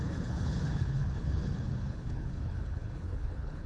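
Ethiopian Airlines Boeing 737's twin jet engines at takeoff power as the airliner rolls down the runway and lifts off: loud, steady engine noise with a heavy low rumble.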